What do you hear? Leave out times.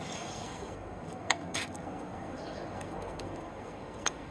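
Kitchen knife slicing raw lamb on a wooden cutting board, with soft rubbing and scraping strokes.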